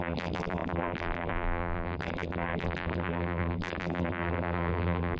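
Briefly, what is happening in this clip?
Ground firework fountain hissing and crackling.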